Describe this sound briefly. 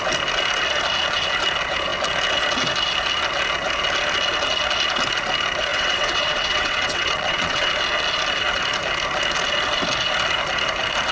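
Motorized display turntable running steadily: a constant whir with a faint high whine and a few faint ticks.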